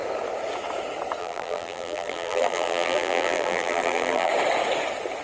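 Seawater washing and splashing over shoreline rocks: a steady, loud rush of water with small splashes in it, cutting in abruptly just after the start.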